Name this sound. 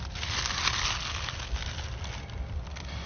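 leaves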